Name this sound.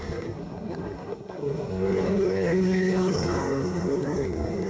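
vehicle engine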